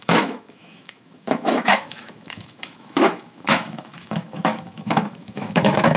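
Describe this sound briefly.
Toy wrestling figures handled and knocked against a toy wrestling ring: irregular plastic knocks, clatter and rustling in a small room.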